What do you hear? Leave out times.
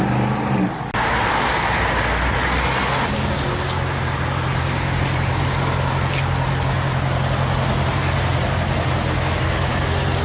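Aston Martin DBX's twin-turbo V8 idling steadily.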